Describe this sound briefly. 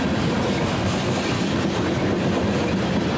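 Covered hopper cars of a freight train rolling past close by: a loud, steady rumble of steel wheels on the rails.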